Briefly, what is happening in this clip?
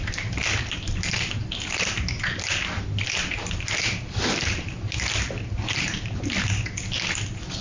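Many people snapping their fingers out of step, a scattered patter of sharp clicks imitating raindrops.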